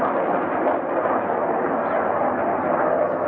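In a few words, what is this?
jet engine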